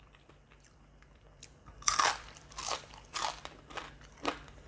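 Crunching of a crispy fried shrimp and sweet potato fritter being bitten and chewed. The first bite, about two seconds in, is the loudest, followed by crunches about twice a second.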